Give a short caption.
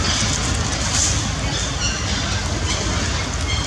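Outdoor ambience: a steady low rumble with scattered light clicks and rustles, and a few short high chirps.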